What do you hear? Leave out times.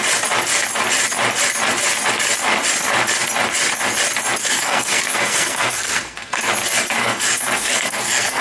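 Pigeon pull-cord hand chopper being worked repeatedly, its plastic blades rattling fast as they chop onion in the plastic bowl.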